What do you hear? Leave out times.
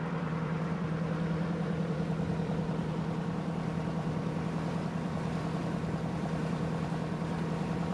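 Motorboat engine running steadily under way, a constant low hum with water rushing along the hull and churning in the wake.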